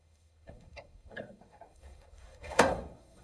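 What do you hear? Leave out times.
A few knocks and clunks as the hood of a 1980s Chevy K30 truck is raised and handled.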